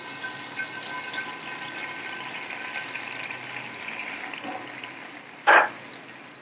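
Batter pouring in a thin stream into hot frying oil in a wok, with faint sizzling and small ticks. A single sharp knock about five and a half seconds in.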